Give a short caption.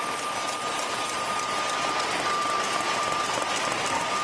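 Automated packaging line running: a dense, steady clatter of plastic containers and caps moving along conveyors and through the machines, with a steady high whine over it.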